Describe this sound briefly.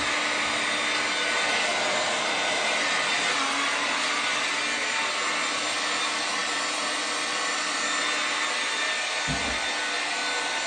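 Wet/dry shop vacuum running steadily, supplying the suction for vacuum-wrapping a part in film.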